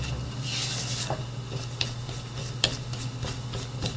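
Silicone spatula cutting and scraping through flour and softened butter in a glass bowl: soft, dry rubbing strokes, with two sharp clicks about two and three seconds in.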